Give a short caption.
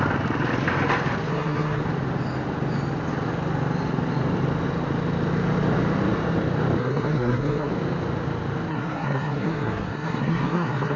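Suzuki Smash 115 motorcycle's single-cylinder four-stroke engine running under way, its pitch stepping up and down with throttle and gear changes, over wind and road noise.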